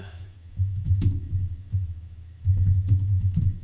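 Typing on a computer keyboard: two short runs of keystrokes, entering a git push command in a terminal.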